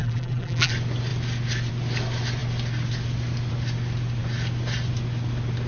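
A steady low hum with faint, scattered clicks and scrapes of hands working a loosened oil filter off an engine.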